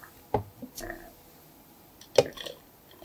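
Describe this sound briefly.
Sharp plastic clicks and knocks as a food chopper's clear plastic bowl and blade unit are set in place on a kitchen scale.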